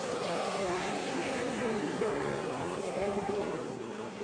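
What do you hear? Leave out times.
Speedway motorcycles racing on a dirt oval, their single-cylinder engines rising and falling in pitch as the riders rev through the turns.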